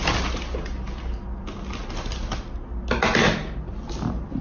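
Packaging being handled on a tabletop: the rustle of a plastic courier mailer and a cardboard box, with small clicks throughout and one sharper clack about three seconds in.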